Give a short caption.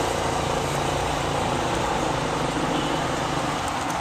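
Motorcycle engine running steadily at low speed, with road and wind noise, heard from the rider's position.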